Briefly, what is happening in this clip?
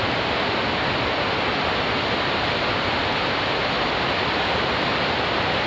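Caspian Sea surf: a steady, even wash of waves, with a brief low thump late on.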